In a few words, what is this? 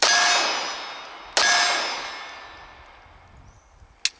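pistol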